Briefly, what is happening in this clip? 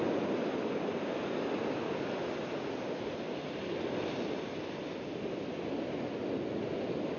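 Ocean surf washing in over a sandy beach.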